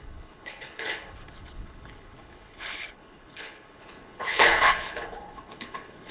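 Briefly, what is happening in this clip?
Cooking gear being handled: pots, dishes and utensils clinking and clattering in irregular bursts.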